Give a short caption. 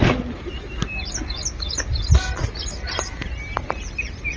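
Small birds chirping in quick, repeated high twitters. Several sharp knocks are scattered through.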